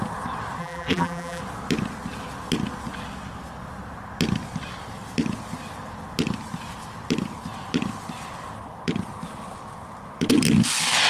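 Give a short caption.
Consumer firework cake firing.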